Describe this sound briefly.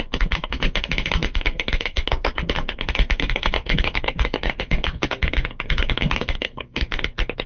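Steady fast typing on a foam-modded 65% mechanical keyboard (Momoka Zoo65, FR4 plate, PBT keycaps) fitted with 'Silver Bullet' frankenswitches. These are linear switches built from WS Morandi housings and springs with Kailh Turbo Silver stems, and give a deep keystroke sound.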